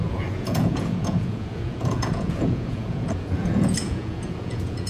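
Scattered light metallic clicks and clinks of hand work on a car's front tie rod and its threaded adjusting sleeve, a few separate ticks a second or so apart, over a low steady hum.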